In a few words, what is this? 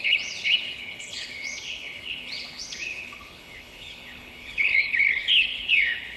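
bird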